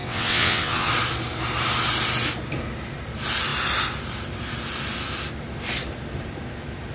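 Hose-fed steam iron hissing as it blasts steam into trousers during pressing, in bursts: a long one of about two and a half seconds, two shorter ones, then a brief puff about six seconds in.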